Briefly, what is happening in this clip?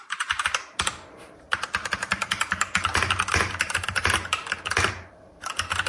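Typing on a Vissles V84 75% mechanical keyboard with Outemu Brown switches: fast runs of clacking keystrokes in three stretches, with two short pauses between them.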